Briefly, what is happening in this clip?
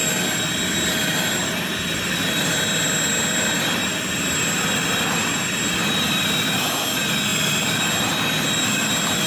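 Corded stick vacuum cleaner running on carpet: a steady high motor whine over rushing air.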